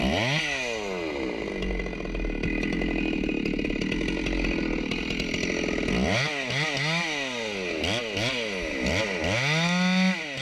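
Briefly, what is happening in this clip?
Stihl 064 two-stroke chainsaw revving hard in repeated bouts.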